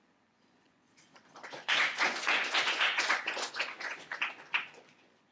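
A class audience applauding, building up about one and a half seconds in and dying away around the five-second mark.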